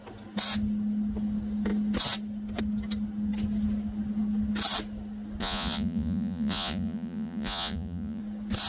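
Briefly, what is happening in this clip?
Wire-feed welder laying short tack welds on thin steel.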